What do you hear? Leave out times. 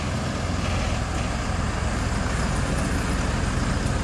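Diesel truck engine running as the truck pulls away, a steady low drone that grows slightly louder.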